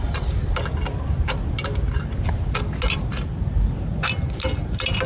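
A wrench tightening nuts on a galvanized steel gate-opener pivot bracket: irregular, sharp metallic clicks, about ten in all, with a louder one about three seconds in.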